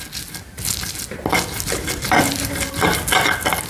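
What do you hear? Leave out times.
Stone pestle grinding spice paste in a stone mortar (Indonesian ulekan and cobek).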